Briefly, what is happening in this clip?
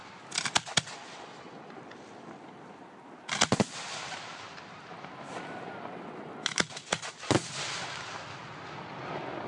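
Aerial fireworks shells bursting overhead.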